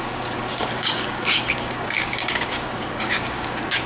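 Metal wire whisk clinking and scraping against a cast iron skillet as it breaks up cold cream cheese among cooked mushrooms and bacon: light, irregular clicks a few times a second, starting about half a second in.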